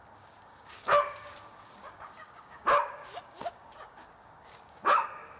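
Blue merle Australian Shepherd puppy barking: three loud single barks about two seconds apart, with a few fainter short sounds between them.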